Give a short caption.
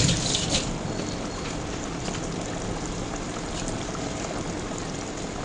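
Yogurt fish gravy simmering in a pan, with a faint steady bubbling.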